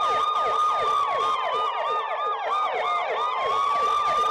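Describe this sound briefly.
Siren sounding continuously. A wail climbs quickly, holds.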